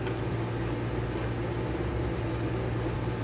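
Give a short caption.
Steady low hum of a running kitchen appliance.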